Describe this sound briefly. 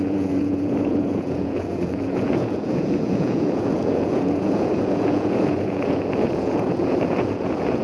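Polaris SL750 personal watercraft's two-stroke engine running at speed.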